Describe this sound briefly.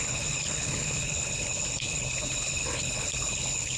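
Night insects, such as crickets, singing in a steady high-pitched chorus.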